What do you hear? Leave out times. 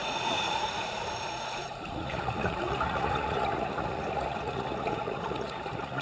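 Scuba diver breathing through a regulator underwater.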